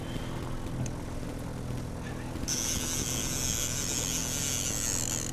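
Boat motor running steadily at trolling speed, a low even hum. Over it, a high whirring from a fishing reel being cranked to bring in a hooked fish starts about two seconds in and stops sharply about three seconds later.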